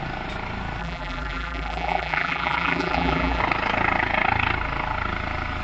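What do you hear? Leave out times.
Polish air ambulance helicopter (Airbus EC135) taking off: a steady turbine whine over the rotor noise, getting louder as it lifts off.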